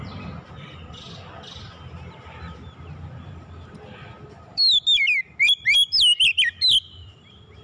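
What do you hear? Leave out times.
Oriental magpie-robin (kacer) calling loud and hard: three bursts of rapid, sweeping up-and-down whistled notes.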